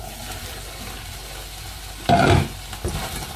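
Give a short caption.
Shrimp and okra sizzling steadily in a frying pan while a wooden spatula stirs and scrapes the food, knocking against the pan, with several louder knocks along the way.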